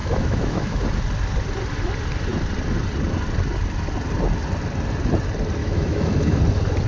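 Suzuki GD 110S motorcycle's small single-cylinder four-stroke engine running at a steady cruise on a dirt track, mixed with steady wind and road noise.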